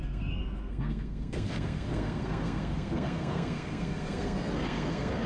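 Metro train doors opening about a second in, with a sudden rush of noise. After that comes the steady, dense noise of a station platform with a train standing.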